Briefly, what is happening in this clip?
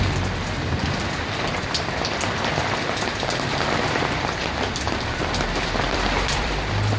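Heavy rain falling steadily on a tiled terrace floor and potted plants, with water dripping and streaming off overhead shade netting, and many sharp individual drips heard through the hiss.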